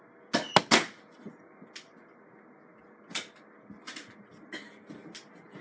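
Sharp clacks and taps: a quick run of three loud ones about half a second in, then scattered softer clicks.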